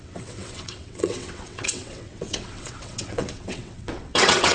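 Wooden spoon stirring thick trahana and onions in a metal saucepan: soft scraping with small irregular taps against the pot. Near the end comes a louder clatter lasting about half a second.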